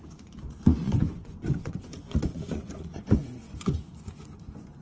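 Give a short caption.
A cardboard appliance box being handled and shifted.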